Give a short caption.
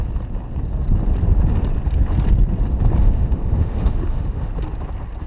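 Wind buffeting the camera microphone on a fast mountain-bike descent, with the tyres of a Trek Fuel EX 8 full-suspension bike crunching over a stony singletrack and many sharp clicks and knocks from the bike and loose stones.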